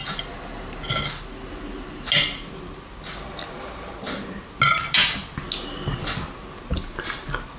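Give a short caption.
Metal knife and fork clinking and scraping against a ceramic dinner plate while food is cut and eaten: several sharp clinks with smaller ticks between.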